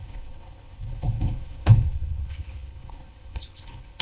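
A few scattered computer keyboard keystrokes, short sharp clicks with the loudest about two seconds in and a small cluster near the end.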